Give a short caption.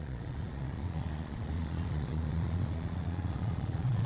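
Steady road traffic noise.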